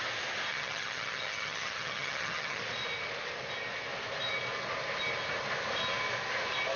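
O-gauge model trains running on three-rail track: a steady rolling rumble and rattle of wheels on rails as a freight train passes close by. A whistle starts just before the end.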